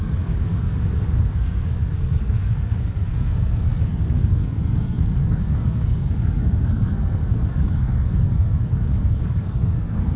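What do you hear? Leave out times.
Steady low rumble of a car being driven: road and engine noise.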